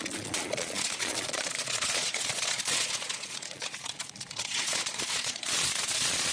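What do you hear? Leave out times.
Twin-shaft shredder's toothed steel blade rollers tearing through plastic buckets and toys: a dense, continuous crunching and cracking of breaking plastic, over a low steady hum from the machine's drive.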